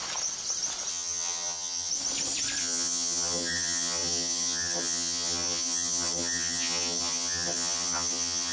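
Rainforest ambience: insects trilling steadily at a high pitch. From about two seconds in, a forest animal gives six short call notes about a second apart.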